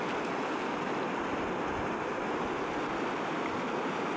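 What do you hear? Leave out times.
Whitewater river rapid rushing steadily, an unbroken wash of tumbling water.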